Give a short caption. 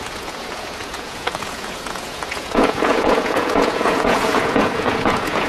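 Fireworks launched in rapid succession from the ground.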